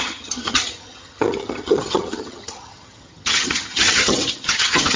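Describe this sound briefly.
Cardboard packaging of an iPad Pro box handled on a wooden floor.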